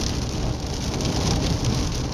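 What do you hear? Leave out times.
First-generation Seat Leon (1M) driving steadily: low engine and road rumble under an even hiss of tyre and wind noise.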